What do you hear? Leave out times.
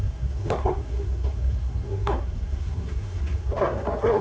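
Small toy figures set down on a wooden tabletop: a few light, separate knocks.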